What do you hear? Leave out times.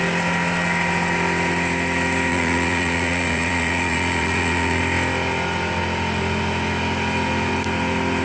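CNC turn-mill machine milling a chucked workpiece with a driven end mill on its live-tooling spindle: a steady machine whine with several held tones over cutting noise.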